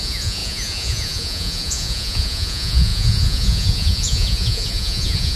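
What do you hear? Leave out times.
A steady high-pitched insect drone.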